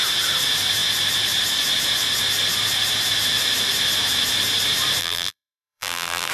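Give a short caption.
Evening insect chorus, a steady high-pitched drone.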